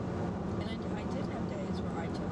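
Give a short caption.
Steady road and tyre noise with engine hum inside the cabin of a 2011 VW Tiguan cruising at highway speed, even in level throughout, with a few faint short clicks.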